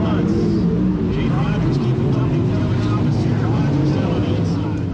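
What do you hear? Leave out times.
Race car engines running on the dirt track, heard as a dense low drone with wavering pitch, mixed with voices.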